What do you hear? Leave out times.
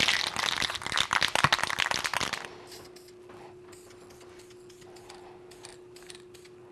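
Two aerosol spray paint cans shaken hard, their mixing balls rattling rapidly inside.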